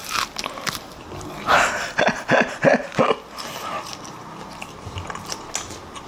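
A person biting into and chewing a piece of deep-fried meat in a starch and egg-yolk batter. A couple of crisp bites come about half a second in, then a quick run of loud crunches, then quieter chewing. He finds this batter not crisp at all.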